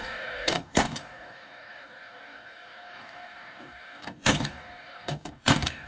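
Cordless nail gun driving nails into shiplap pine boards: four sharp shots in two pairs, with fainter knocks between them and a faint steady hum underneath.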